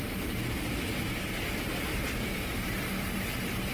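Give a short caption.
Steady low engine and road rumble heard from inside a moving vehicle.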